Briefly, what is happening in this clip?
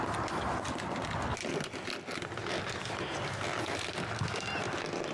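A bundle of wires in corrugated plastic split loom being forced through a slot in a golf cart's plastic dash panel: continual rustling, scraping and clicking of plastic on plastic.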